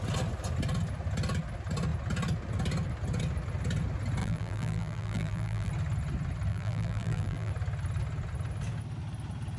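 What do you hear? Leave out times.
Diesel tractor engines running.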